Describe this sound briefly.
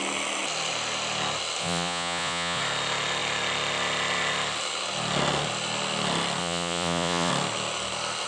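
Cordless jigsaw sawing through thick plywood, its motor and blade running steadily as it cuts out the opening for a sink.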